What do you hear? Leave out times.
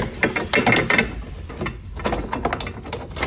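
Irregular light metallic clicks and rattles of a fastener being turned by hand as a bolt and nut go onto the fork wind deflector's mounting.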